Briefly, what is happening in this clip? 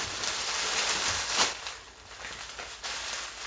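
Plastic bags crinkling and rustling in irregular bursts as bagged raw pork belly is packed into a zipper bag.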